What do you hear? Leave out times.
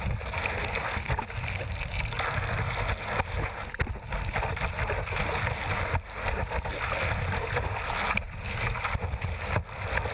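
Water rushing and splashing past a kiteboard as it planes over chop, with wind buffeting the board-mounted camera's microphone: a continuous loud rush of noise.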